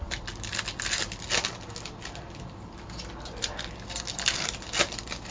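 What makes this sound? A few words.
card pack wrapper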